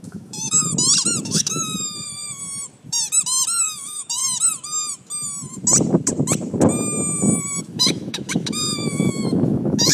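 A dog's squeaky toy ball being bitten and chewed, squeaking over and over in quick runs of short, high squeaks that bend in pitch, with low scuffing noise between the squeaks in the second half.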